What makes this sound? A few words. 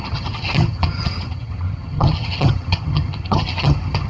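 football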